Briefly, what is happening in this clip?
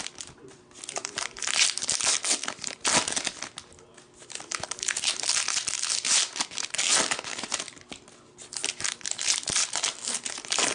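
Foil wrappers of Topps trading-card packs crinkling and tearing as pack after pack is ripped open by hand, in repeated bursts with short pauses between.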